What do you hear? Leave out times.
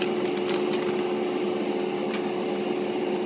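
Beef and seaweed stir-frying in a stainless steel stock pot: a steady sizzle with scattered scrapes and taps of a spoon against the pot, over a steady low hum.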